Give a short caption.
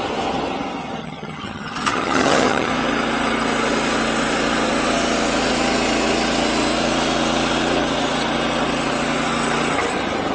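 Electric power tool cutting into a timber staircase stringer, hollowing out the tread pockets.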